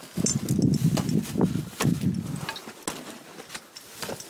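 Climbing hardware clinking and knocking against rock as a roped climber moves over the rocks, many short sharp clicks over a low rumble that dies away about halfway through.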